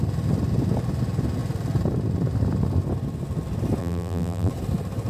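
Motorcycle running steadily at road speed, its low engine drone mixed with wind buffeting the microphone.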